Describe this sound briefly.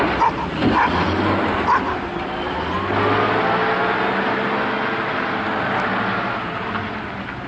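A car engine running steadily, its pitch rising and falling as it pulls away, with a few short sharp sounds standing out above it.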